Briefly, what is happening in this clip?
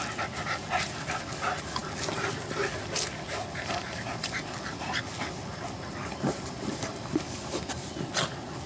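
Dogs panting hard during rough play.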